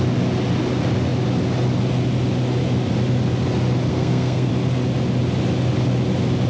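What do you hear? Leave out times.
Steady drone of a Beechcraft Baron's twin piston engines and propellers heard from inside the cockpit on approach: a strong low hum with a stack of steady tones above it, unchanging throughout.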